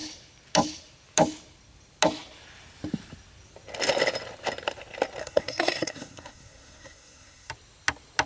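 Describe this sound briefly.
A hammer driving nails into wooden poles, a series of sharp blows.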